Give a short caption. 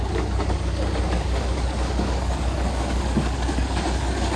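Transit mixer truck's diesel engine running steadily with a low throb, as its drum turns and concrete pours out down the chute, adding a rough rumble.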